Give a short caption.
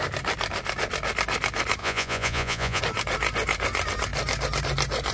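Hand-pull string chopper (blender tarik) worked over and over in a fast, even rhythm, its spinning blades rattling as they chop raw turmeric, ginger, garlic and shallots into spice paste.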